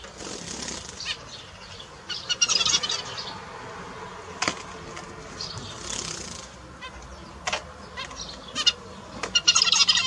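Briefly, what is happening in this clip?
Zebra finches calling.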